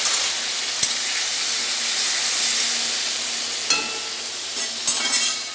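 Chopped tomatoes sizzling in hot oil in an aluminium kadai, with a metal spatula clicking and scraping against the pan. Near the end the spatula clatters down onto the pan and stove.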